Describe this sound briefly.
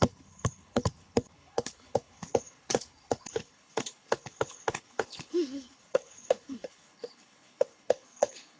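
Knife blade chopping wood.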